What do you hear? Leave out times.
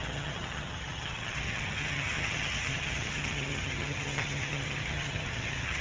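Bacon strips sizzling on the hot steel top of a Blackstone propane griddle.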